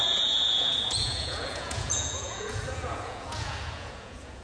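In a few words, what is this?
volleyball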